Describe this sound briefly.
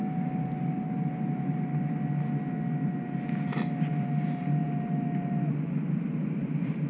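Steady low hum inside a streetcar standing at a stop.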